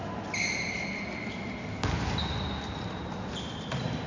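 Sports shoes squeaking on a hall floor, four short high squeals, with two sharp thuds about two and four seconds in, over the murmur of a large indoor hall.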